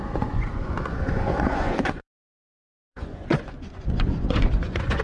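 Skateboard wheels rolling on a skatepark's concrete with scattered clacks, cut off by a dead-silent gap about two seconds in, then a single loud clack of the board a little past the middle, followed by more rolling and clicks.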